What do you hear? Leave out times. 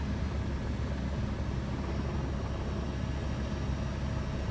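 Helicopter's rotor and engine running steadily, heard from inside the cabin while it moves low over the airport ramp and settles near the ground.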